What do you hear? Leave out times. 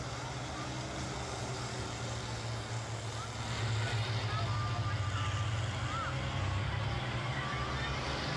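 Diesel engines of several large combine harvesters running hard under load.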